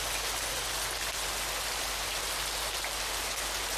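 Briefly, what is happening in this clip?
Steady rain falling: an even hiss of dense drops, with faint ticks of single drops and a low rumble underneath.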